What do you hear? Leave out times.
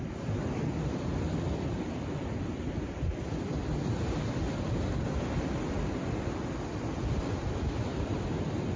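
Small sea waves washing in over shoreline rocks.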